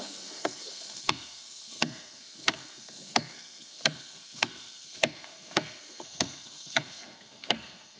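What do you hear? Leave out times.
Chopping blows with a hand tool against a tree limb.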